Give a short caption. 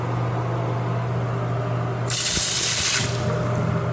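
A tank toilet flushing.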